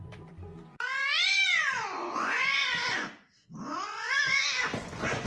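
Two long, drawn-out cat meows, each rising then falling in pitch, with a short break between them: the sound played to call a cat, to see whether it comes running.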